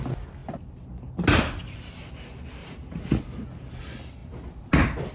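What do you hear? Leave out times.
Plastic interior car trim being pried off and handled: a series of irregular sharp clicks and knocks as the door sill scuff plate and footwell side panel are unclipped.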